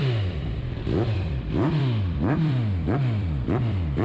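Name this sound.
motorcycle exhaust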